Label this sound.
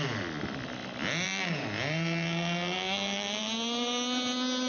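model boat engine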